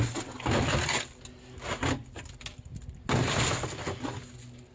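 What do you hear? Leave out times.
Loose scrap clattering and crashing as it is handled, in a run of separate noisy bursts with short pauses between, over a faint low steady hum.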